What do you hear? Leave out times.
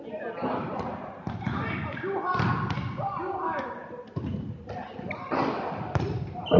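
Dodgeballs bouncing and thudding on a hardwood gym floor while players shout and call out, echoing in a large gymnasium.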